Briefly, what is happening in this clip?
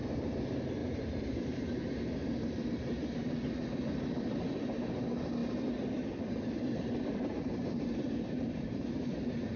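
Freight train cars rolling past: a steady rumble of steel wheels on the rails, with repeated faint wheel clacks over rail joints.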